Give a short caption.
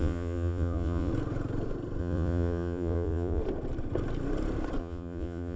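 KTM 250 Duke's single-cylinder engine running steadily as the motorcycle rides over a loose, rocky dirt track.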